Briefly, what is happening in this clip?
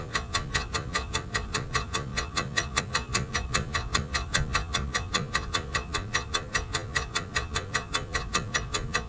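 Clock ticking.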